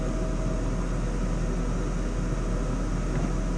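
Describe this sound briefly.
Steady low hum and hiss of workshop background noise, with no clear separate event.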